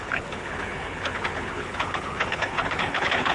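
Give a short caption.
Freight wagons rolling in a railway yard.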